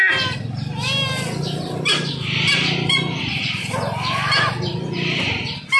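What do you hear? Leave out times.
Sea eagles flapping and scuffling.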